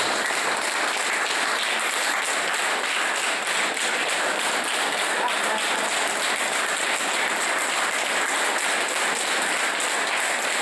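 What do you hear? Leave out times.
A group of people clapping their hands together in a fast, steady, unbroken run, as a group clapping exercise.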